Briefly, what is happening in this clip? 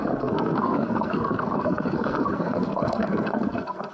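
Scuba diver breathing through a regulator, heard underwater: three long bubbling exhalations.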